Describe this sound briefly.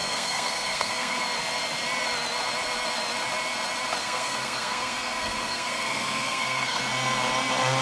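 Cordless electric chainsaw running steadily under load as it cuts through a log, a steady motor-and-chain whine.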